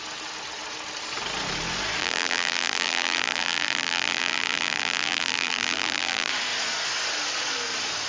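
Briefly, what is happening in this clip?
Opel Corsa B's freshly installed three-cylinder Ecotec engine idling.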